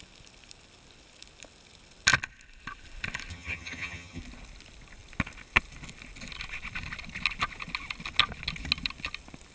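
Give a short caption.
Underwater sound picked up by an action camera in its waterproof housing while freediving over a coral reef: a constant crackling hiss with scattered sharp clicks and knocks.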